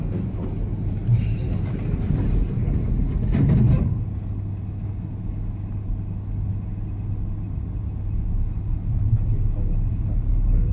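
Schindler passenger lift running: a steady low hum and rumble from the car, with a louder clunk about three and a half seconds in.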